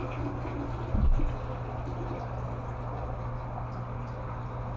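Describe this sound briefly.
A series of bumps and knocks.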